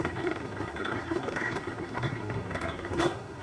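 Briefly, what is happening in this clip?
Narrowboat's diesel engine running in gear with a fast, even chugging beat as the boat moves slowly through the lock.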